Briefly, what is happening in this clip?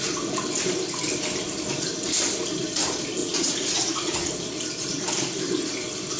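Steady sound of running water.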